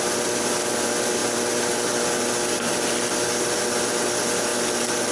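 Steady electrical hum, with a single faint click about two and a half seconds in as a fuel pump part is handled.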